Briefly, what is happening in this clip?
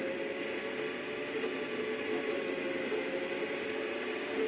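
Rostock delta 3D printer running a fast print: its stepper motors whine steadily in several tones that waver slightly in pitch as the print head darts around.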